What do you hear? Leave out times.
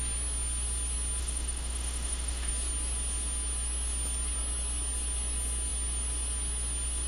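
Steady low electrical hum with an even hiss and a thin, steady high whine: the noise floor of a headset-microphone recording, with no speech.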